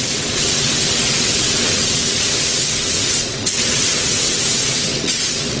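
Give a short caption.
Gravity-feed mini spray gun hissing steadily as it sprays a black pearl base coat, with a few short breaks in the spray.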